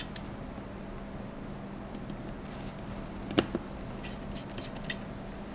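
Small clicks and ticks of an AMD stock CPU cooler being seated on the motherboard and its mounting screws turned with a small screwdriver: a few faint ticks, with one sharper click a little past halfway, over a faint steady hum.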